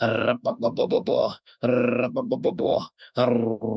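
A man praying aloud in tongues: fast streams of repeated nonsense syllables, spoken in bursts with short pauses between them.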